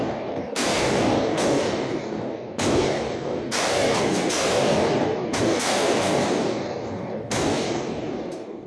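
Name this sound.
rifle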